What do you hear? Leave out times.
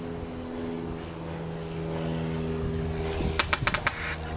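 Homemade compressed-air BB gun firing.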